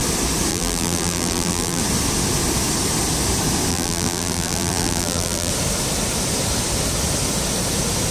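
Waterfall: a broad curtain of water pouring over rock ledges into a river pool, making a loud, steady rush of water that starts abruptly and holds even throughout.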